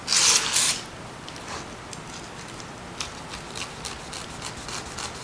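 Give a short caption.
Small kitchen knife cutting the flesh out of a halved pineapple, close to the rind: a run of short crisp scrapes and crunches as the blade works through the fibrous fruit.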